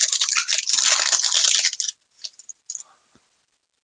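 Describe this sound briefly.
Foil wrapper of a Topps trading-card pack being torn open and crinkled by hand.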